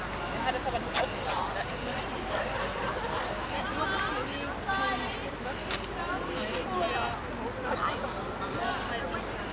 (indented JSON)
{
  "title": "Bahnhofsbrücke, Kiel, Deutschland - Street life",
  "date": "2017-08-05 11:28:00",
  "description": "Summer street life at the pedestrian area at the harbour, people walking and talking, cries of seagulls. iPhone 6s Plus with Shure Motiv MV88 microphone in 120° stereo mode.",
  "latitude": "54.32",
  "longitude": "10.13",
  "altitude": "2",
  "timezone": "Europe/Berlin"
}